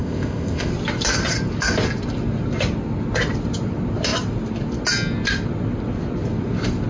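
Knife and utensils clinking and tapping against cookware while cutting cooked beef ribs: about nine short, sharp knocks at irregular intervals.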